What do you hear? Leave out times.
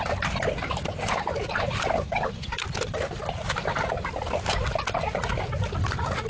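Plastic battery-pack cover being cut and pried off with side cutters: irregular clicking and scraping of hard plastic, with a few louder snaps along the way.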